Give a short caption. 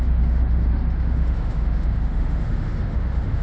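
Steady low rumble of engines and road traffic over a busy city harbourfront.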